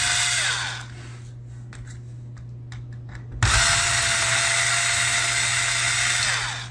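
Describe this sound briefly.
Small cordless electric screwdriver backing out laptop hard-drive caddy screws.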